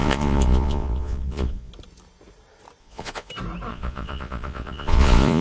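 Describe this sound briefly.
Nissan truck's 3-litre V6 shutting off and winding down. After a pause, the key clicks.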